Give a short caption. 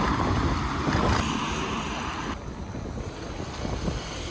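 Wind buffeting the microphone of a camera moving along on a bicycle, a steady rumbling rush with street traffic beneath it. The noise shifts abruptly a couple of times.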